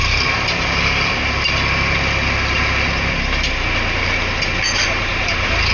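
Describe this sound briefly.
Eicher 551 tractor's 50 hp diesel engine running steadily while its hydraulic tipping trolley is raised to dump a load of soil. A few sharp clicks sound as the load comes out.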